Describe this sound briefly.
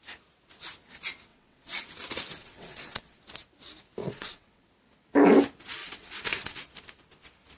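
Coton de Tuléar puppies and an adult dog playing: many small scratches, taps and scuffs of paws and claws on tile floor and puppy pads.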